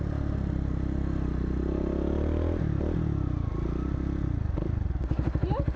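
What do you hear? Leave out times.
2015 Honda CBR125R's single-cylinder four-stroke engine, fitted with an IXIL Hyperlow aftermarket exhaust, pulling away with its pitch rising and dropping at gear changes.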